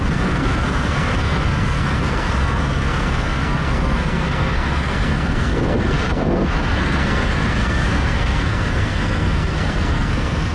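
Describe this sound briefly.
Steady city street traffic noise: cars and a motor scooter running in the road alongside, with a constant low rumble.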